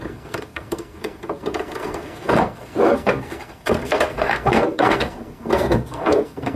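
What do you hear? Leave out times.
Black plastic housing panels of a Philips automatic espresso machine being worked loose and lifted off by hand: irregular clicks, knocks and scraping of plastic on plastic.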